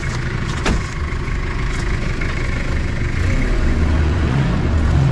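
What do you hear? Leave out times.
Diesel four-wheel drive's engine running at low revs while manoeuvring.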